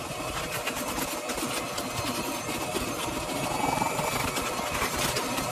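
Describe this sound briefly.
Vacuum cleaner running, its hose nozzle worked back and forth over dirty car floor carpet, with many small sharp clicks of grit being drawn up the hose.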